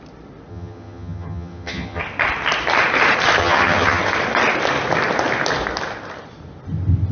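Audience applauding: the clapping starts about one and a half seconds in, swells quickly, then dies away a few seconds later. A brief low rumble follows near the end.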